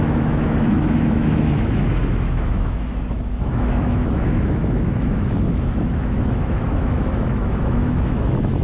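Jet ski engine running steadily at low speed, with wind on the microphone. The sound dips briefly about two and a half seconds in.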